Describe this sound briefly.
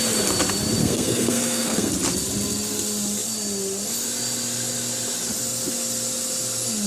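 Bissell upright vacuum cleaner running steadily on carpet as it is pushed through a pile of grey fluff, its motor hum wavering in pitch now and then. Sharp clicks come through now and then.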